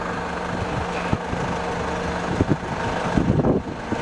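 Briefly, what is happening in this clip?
An engine runs with a steady hum.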